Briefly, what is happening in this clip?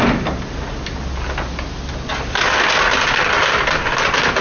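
A white paper bag being handled.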